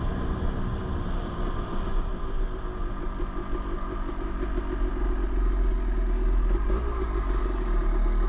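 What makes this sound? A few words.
motorcycle engine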